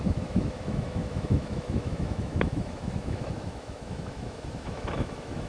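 Wind buffeting the microphone over a low, uneven rumble as a Suzuki V-Strom 650 is ridden along a dirt trail, with a faint steady hum and a couple of short clicks.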